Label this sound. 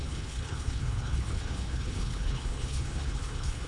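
animal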